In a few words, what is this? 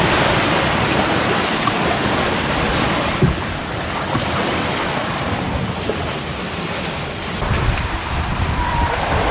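ocean waves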